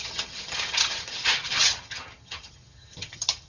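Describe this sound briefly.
Cardboard packaging being torn and pulled open by hand.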